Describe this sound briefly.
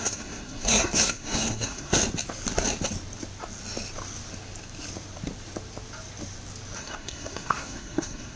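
Serrated knife and fork clicking and scraping on a ceramic plate while cutting a pastry, with faint chewing.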